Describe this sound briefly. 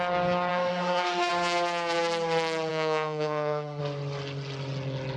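Modified Pitts Special aerobatic biplane's piston engine and propeller running at high power. The drone rises slightly in pitch.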